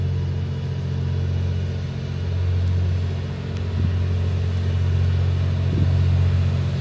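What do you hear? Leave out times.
Diesel generator engines of the Twilight Express Mizukaze, a hybrid diesel-electric train, running with a steady low drone as the train pulls slowly away.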